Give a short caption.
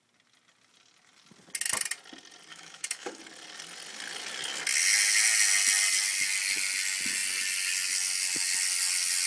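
PowerTap G3 power-meter rear hub's freehub buzzing loudly as the rear wheel coasts, its pawls clicking so fast they blend into one continuous high buzz, like a BMX cassette hub. A few separate clicks come first.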